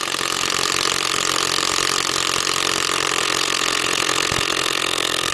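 Cordless half-inch-drive impact wrench, a Makita-battery clone, hammering steadily in reverse on a lug nut torqued to 140 foot-pounds, then cutting off suddenly near the end once the nut has come loose. It takes a long run of impacts to break the nut free, harder work than its roughly 500 foot-pound rating would suggest.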